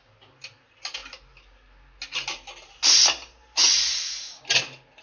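Aluminium pressure cooker being opened after cooking: metal clicks of the lid and whistle weight being handled, then two short hisses of leftover steam escaping about three seconds in, the second fading away.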